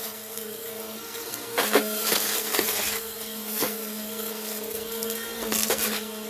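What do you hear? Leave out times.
Bissell PowerForce Compact upright vacuum cleaner running on carpet with a steady motor drone, crackling and clattering as it sucks up wood shavings and small hard pieces. The sound swells and eases as it is pushed back and forth, with a few louder sharp clacks.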